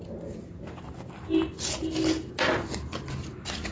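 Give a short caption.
Hands handling paper and plastic items: irregular rustling and crinkling with a few sharp clicks and taps.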